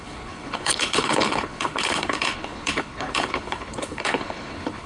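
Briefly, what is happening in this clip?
Plastic clicks and snaps of a Mastermind Creations Felisaber transforming figure as its limbs and parts are flipped and pegged into cat mode by hand.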